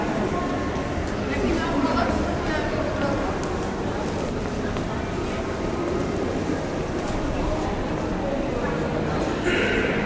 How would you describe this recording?
Shopping mall during sound walk